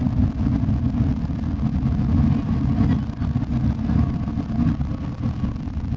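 Steady low rumble of a long-distance coach running at highway speed: engine and tyre noise as heard inside the passenger cabin.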